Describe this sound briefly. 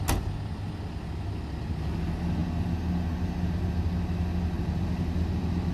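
Komatsu PC170LC-11 hydraulic excavator running.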